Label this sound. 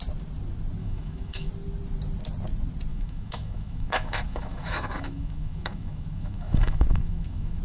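baby rattle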